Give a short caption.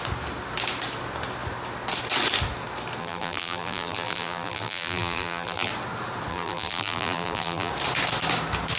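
Plastic snack pouch crinkling as it is handled and pulled open, with irregular clusters of sharp crackles.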